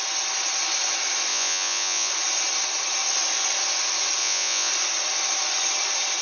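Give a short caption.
CNC machining center vertical-turning the bore of a pump housing: the rotary table spins the part at 200 rpm against a 500 mm long tool under coolant spray, giving a steady, loud hiss of cutting and spraying coolant with faint whining tones.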